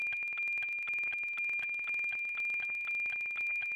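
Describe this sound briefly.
NOAA-19 weather satellite's APT image signal, received on 137.1 MHz and played as audio: a steady, loud high-pitched tone over hiss, pulsing in an even tick-tock rhythm. Each tick marks an image line being sent, here being decoded into a weather picture.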